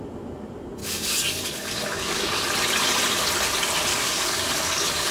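A whole marinated fish dropped into hot oil in a cast-iron wok: a sudden loud sizzle about a second in that then keeps on as a steady frying hiss.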